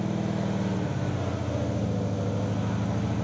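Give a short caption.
LT-swapped 1977 Chevrolet C10's V8 held at high revs through a standing burnout, the rear tyres spinning with a steady hiss.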